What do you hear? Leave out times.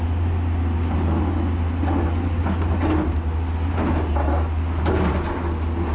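JCB crawler excavator's diesel engine running steadily under load while digging.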